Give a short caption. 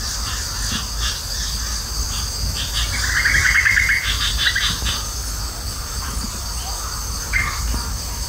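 Tropical forest ambience: a steady high insect drone with scattered bird chirps and short calls, and a few sharp clicks.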